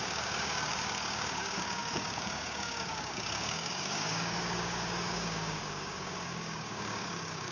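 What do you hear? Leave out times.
Sonalika DI-50 tractor's diesel engine running steadily.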